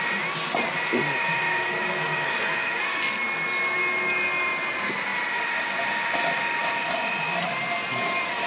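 Hydraulic pump of a radio-controlled model excavator whining steadily, its pitch dipping and recovering several times as the arm works a 10 kg test weight. A couple of small clicks about half a second in.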